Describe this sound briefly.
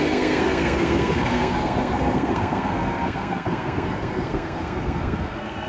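A road vehicle's engine accelerating.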